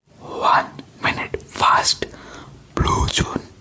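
ASMR mouth sounds made close to the microphone: four quick breathy, whispery bursts, with sharp mouth clicks between them.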